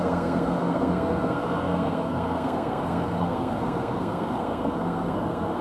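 Diesel trains running: a Class 166 Turbo diesel multiple unit pulling away with its underfloor engines humming, while an HST with a Class 43 power car approaches on the adjacent line. A steady engine drone with rail noise that eases off slightly.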